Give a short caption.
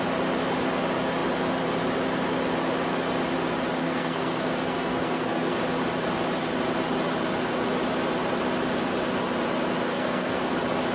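Light aircraft's engine running steadily in cruise flight: a constant, unchanging drone over a rush of air noise.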